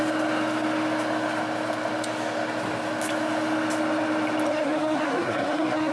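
Haake C1 heating circulator running on its B3 bath: the circulating pump motor gives a steady hum with a constant low tone, as the unit holds the water at temperature.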